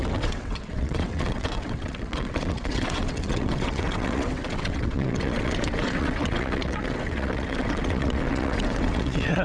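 Mountain bike riding downhill on a dirt and gravel trail: a steady rush of wind on the microphone with tyres rolling over the ground, and many small clicks and rattles from the bike and loose stones.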